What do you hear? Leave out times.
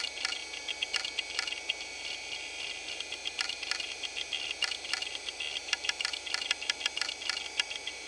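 Hitachi DK225A-14 2.5-inch two-platter hard drive spinning at 4464 rpm with a steady high whine while its heads seek in rapid ticking chatter under a benchmark.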